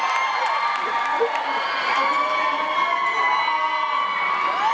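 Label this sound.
crowd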